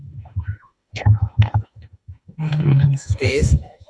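Indistinct voice sounds in short spurts, with no clear words, the longest near the end.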